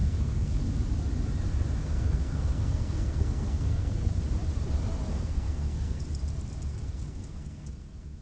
Sitting in the meadow with microphone facing north-east with tram line on the right and park on the left.
Recorder: Tascam DR-05